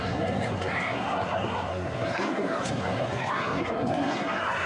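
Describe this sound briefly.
Shouting and yelling voices from an outdoor wrestling bout, over a steady low hum.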